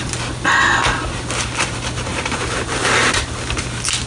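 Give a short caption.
Plastic film on a rolled diamond painting canvas crinkling and sticky packing tape being peeled and torn off it, in a string of short, irregular bursts.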